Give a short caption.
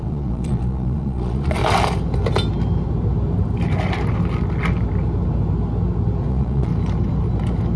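Ice and a long bar spoon clinking and knocking in a plastic cup while a drink is made and stirred.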